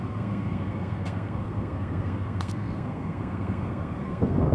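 Steady low outdoor rumble of wind buffeting the microphone, swelling into a louder gust near the end.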